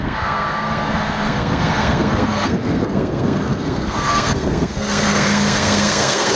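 ATR twin-turboprop airliner passing low overhead on approach: a steady propeller drone with a high turbine whine, growing louder and at its loudest in the last couple of seconds, the whine dipping slightly in pitch near the end.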